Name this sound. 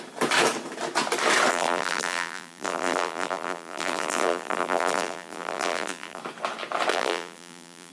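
toy handling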